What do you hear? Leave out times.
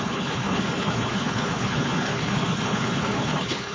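KitchenAid stand mixer running steadily, its beater churning thick cream cheese batter in a stainless steel bowl.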